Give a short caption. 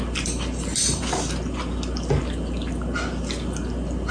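A person chewing a mouthful of chicken noodle soup close to the microphone, with scattered light clicks and knocks of a utensil against the dishes. A steady low hum runs underneath.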